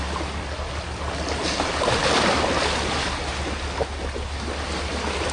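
Wind and choppy sea waves washing around the floating raft, with wind buffeting the microphone over a steady low rumble; the wash swells loudest about one and a half seconds in.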